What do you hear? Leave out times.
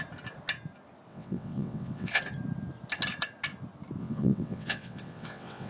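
Steel wrench and nuts clinking on a galvanized fence bracket as nuts are tightened onto concrete anchor bolts.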